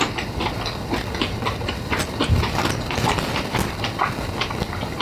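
Mouth sounds of people eating a soft-bunned dumpling: irregular soft clicks and smacks of chewing, with one sharper click about three and a half seconds in.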